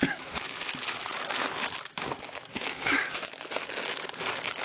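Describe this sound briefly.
Plastic poly mailer bag crinkling and tearing as it is cut and pulled open by hand, with irregular clicks and small metallic clinks of a pocket knife and keys on a hard counter.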